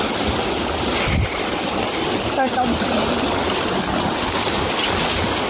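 Steady rush of flowing stream water, with grass rustling and brushing underfoot. A faint far-off voice comes in briefly about two and a half seconds in.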